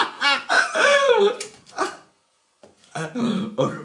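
A man laughing in a run of short, high-pitched cackling pulses for about two seconds, then a brief pause and more voice near the end.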